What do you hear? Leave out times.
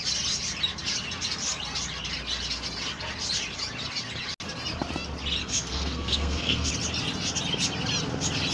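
A colony of many zebra finches calling at once: a dense, continuous chatter of short overlapping chirps with no pause.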